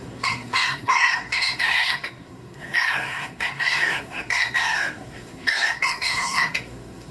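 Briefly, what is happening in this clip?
Squawking, honking calls blown or voiced through cupped hands at the mouth, each short with a bending pitch, coming in several clusters with quieter gaps between them.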